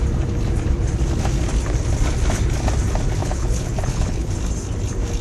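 Road noise inside a moving car: a steady low rumble from the tyres and engine, with faint irregular clicks and knocks.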